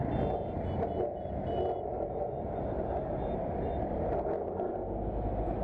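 Vehicle engines running at close range in traffic, a steady dense rumble, with short high-pitched tones repeating several times in the first couple of seconds.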